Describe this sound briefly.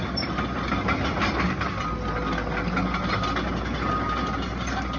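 CAT 315D excavator's diesel engine running while the machine tracks.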